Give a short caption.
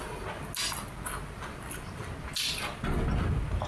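A person eating vegetables and fish dip with the fingers, chewing and biting with scattered soft clicks and smacks at an irregular pace, and a few louder chewing spells.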